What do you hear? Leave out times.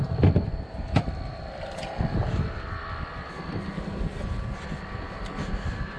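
Steady low rumble on a small fishing boat at sea, with several sharp knocks and clatters as gear and the live-bait box are handled.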